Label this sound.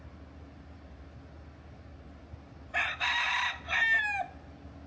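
rooster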